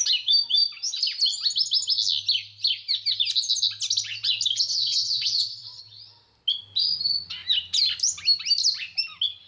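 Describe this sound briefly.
Grey pintagol (hooded siskin × canary hybrid) singing.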